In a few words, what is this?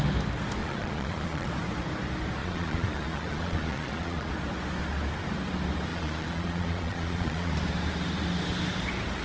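road traffic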